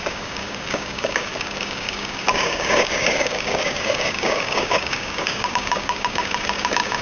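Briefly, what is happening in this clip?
Model electric train running on the layout track.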